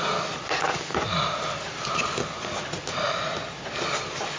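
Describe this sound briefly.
Handling noises of small leatherwork tools and parts on a cutting mat: a few light clicks and taps.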